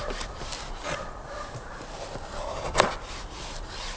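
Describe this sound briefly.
Kitchen knife cutting carrots on a wooden cutting board.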